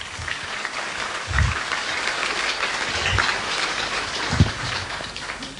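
Audience applauding: a dense patter of many hands clapping that fades away over about five seconds, with a few low thumps underneath.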